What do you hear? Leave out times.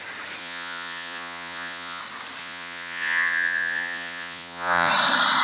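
Traffic passing beneath on a multi-lane highway: steady tyre and engine noise that swells as a truck and a car go under.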